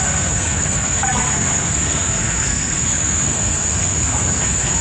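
Evening chorus of insects: a steady, high-pitched, continuous trill over a low rumble, with a few faint chirps in the first second or so.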